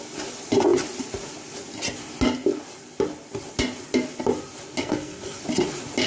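Spatula scraping and stirring onion-tomato masala in a large metal pot, quick irregular scrapes two or three a second over the sizzle of the masala frying in oil.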